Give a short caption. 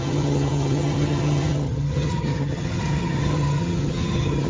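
CN freight train's diesel locomotive approaching with its engine humming.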